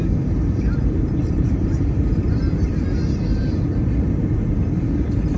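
Steady low rumble of an Airbus A321 airliner heard from inside the passenger cabin: engine and airflow noise, even in level throughout.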